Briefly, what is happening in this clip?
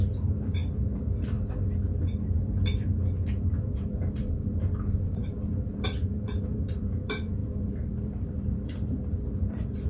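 Metal chopsticks and spoons clicking and clinking irregularly against ceramic plates and bowls during a meal.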